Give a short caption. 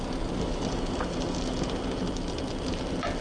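Butter gently sizzling and foaming as it melts in a hot nonstick skillet.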